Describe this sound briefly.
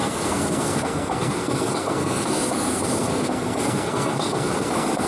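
KRL commuter electric multiple-unit train running past, its wheels clattering steadily over the rail joints under a continuous rumble.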